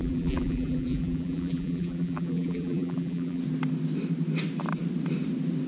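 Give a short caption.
A steady low machine hum with a constant faint high whine above it, broken by scattered light clicks and knocks.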